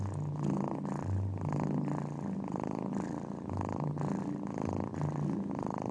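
Domestic cat purring steadily up close, the purr swelling and fading about once a second as it breathes in and out.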